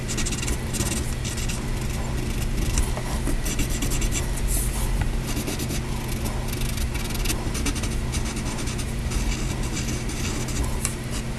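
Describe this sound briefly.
Graphite pencil scratching across paper in quick, irregular strokes while shading and sketching. A steady low hum sits underneath.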